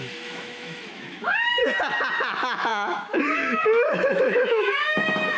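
The small electric motor of a remote-control centipede toy whirs steadily. About a second in, loud high-pitched shrieks and laughter take over, the reaction to the toy being sent to scare someone.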